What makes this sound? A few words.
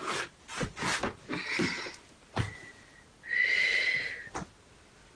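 breathing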